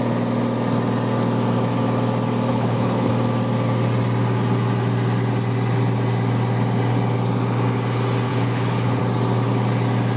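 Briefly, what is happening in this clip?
Cessna light aircraft's engine droning steadily in flight, heard loud from inside the cockpit.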